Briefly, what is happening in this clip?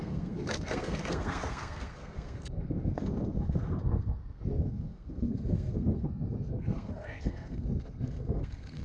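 Wind buffeting the microphone on open water: a low rumble that swells and drops in gusts, with a few light knocks scattered through.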